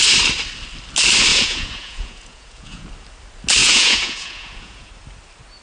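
Three shotgun shots: two about a second apart, then a third about two and a half seconds later, each with a short trailing echo.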